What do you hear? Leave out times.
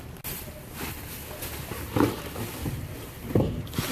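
Plastic bags and bubble wrap crinkling in short spells as hands rummage through them, with faint, low voices.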